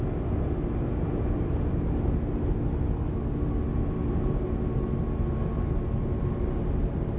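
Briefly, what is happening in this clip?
Volvo B7TL double-decker bus's six-cylinder diesel running on the road, heard from the upper deck.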